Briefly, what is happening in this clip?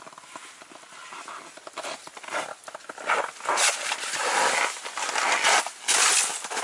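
A few sharp clicks.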